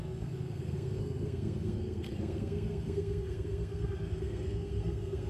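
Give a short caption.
Built single-turbo Toyota 2JZ straight-six with 272 cams and a straight-pipe exhaust, idling steadily shortly after its first start-up.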